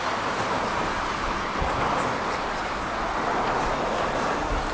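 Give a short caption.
City street ambience: a steady wash of traffic and passers-by.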